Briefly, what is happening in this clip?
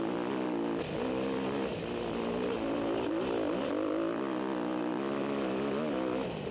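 Off-road motorcycle engine revving up and down as the rider works the throttle on a rough trail climb.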